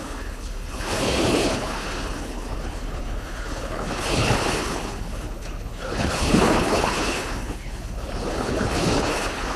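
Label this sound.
sea waves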